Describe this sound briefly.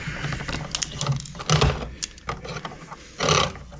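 Scattered clicks, taps and rustles of house wiring being folded and pushed into an electrical wall box and a wall receptacle being handled, with a low steady hum underneath.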